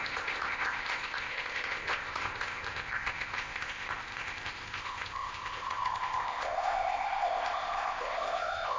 Zhenjiang St., Taipei City - occupied the Legislative Yuan
Student activism, Sit-in protest, People and students occupied the Legislative Yuan
Zhènjiāng Street, 5號3樓, 30 March 2014